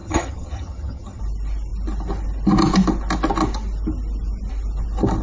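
Small plastic clicks and taps of rubber loom bands and a hook working on the pegs of a plastic band loom, in a few short clusters: once near the start, a busier run about halfway, and again near the end. A steady low hum lies under it.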